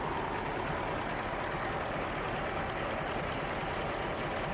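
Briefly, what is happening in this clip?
Freshly rebuilt Caterpillar 3408 V8 diesel engine running steadily on its first run after the rebuild, a dense, even diesel clatter.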